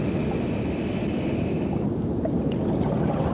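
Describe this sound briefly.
Underwater reef ambience: a steady low rushing hiss dotted with fine crackling, the crackle of reef crustaceans.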